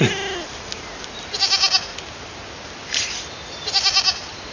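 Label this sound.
goat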